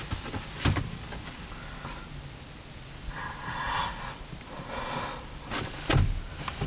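A few sharp knocks or thumps inside a quiet car cabin: one about half a second in and a louder one near the end. Between them come soft breath-like sounds.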